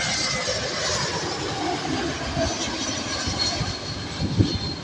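Jet airliner on final approach passing by, with a steady engine roar and a whine that falls in pitch about two seconds in as it goes past. Low thumps near the end.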